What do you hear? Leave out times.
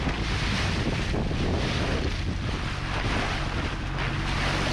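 Wind buffeting the microphone of a small boat under way.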